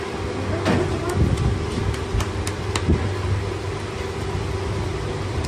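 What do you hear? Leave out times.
Busy street background: traffic noise with a steady hum and scattered sharp clicks.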